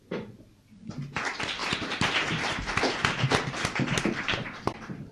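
A single tap, then a short round of audience applause: clapping starts about half a second in, holds for a few seconds and dies away about four and a half seconds in.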